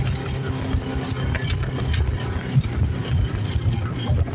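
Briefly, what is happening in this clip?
Engine of a motorized bangka running steadily under way, a constant low drone over a steady hiss from the water.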